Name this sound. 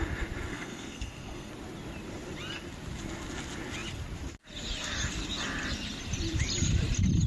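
bird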